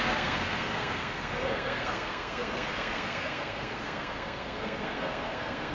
Donegall Pl, Belfast, UK - Queens Arcade
Recording in a common space of shoppers, local buses driving in peak times of traffic, fewer people in the area, and space becomes much quieter. Beginning of Lockdown 2 in Belfast.
16 October 2020, ~18:00